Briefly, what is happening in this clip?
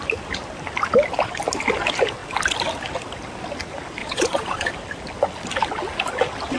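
Small lake waves lapping and splashing softly, an irregular scatter of faint wet ticks and splashes.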